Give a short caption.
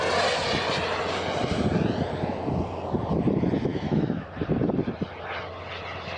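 Jet aircraft flying passes.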